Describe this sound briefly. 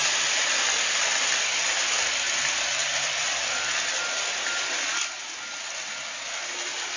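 KATO N-gauge model of a 211 series electric train running on model track: a steady whirring rattle with fine clicking from the wheels and motor.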